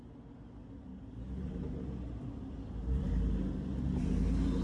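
Pickup truck engine running and growing louder as the truck pulls past close by, a low rumble that swells about halfway through.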